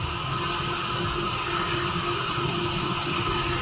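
Steady hiss with a faint constant hum: background room tone picked up by the microphone.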